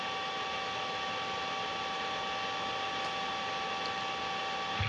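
Steady hiss with two steady high tones running through it, the soundtrack of the fails compilation playing through the monitor's speakers. One short dull thump near the end.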